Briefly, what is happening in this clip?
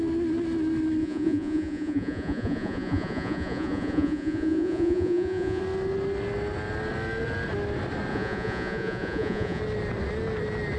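Sport motorcycle engine at high revs, heard from on board, its pitch climbing slowly as the bike accelerates along a straight.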